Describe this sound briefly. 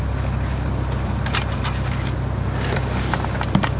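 Scattered small metal clicks and light scrapes of a Leica M3's winding-lever parts being unscrewed and lifted off the camera's top plate.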